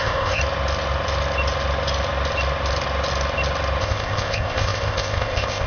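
Steady mechanical clicking and whirring, like a ratchet or gears turning, with fast low pulses several times a second and a short high beep about once a second.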